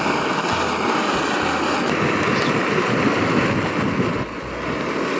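Chopped garlic and onion frying in hot oil in a pan, a steady sizzle.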